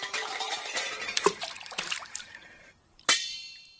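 Ringing chime-like tones from an edited title transition: a chime fading out, light scattered clicks and clinks with one sharp click, then a second bright ding about three seconds in that rings and fades.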